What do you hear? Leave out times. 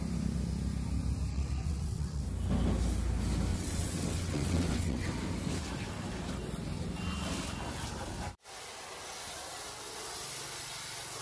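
High-pressure car-wash jet spraying water onto a car's wheels and body.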